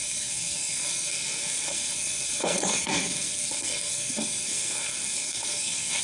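Tools and pump parts handled on a workbench: two sharp knocks close together about two and a half seconds in and a lighter one a second and a half later, over a faint steady hiss.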